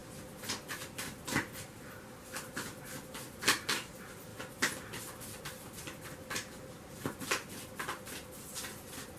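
A deck of tarot cards being shuffled by hand: soft, irregular snaps and rustles of the cards, a few every second.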